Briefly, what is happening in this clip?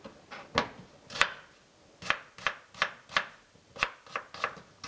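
Chef's knife chopping an onion on a plastic cutting board.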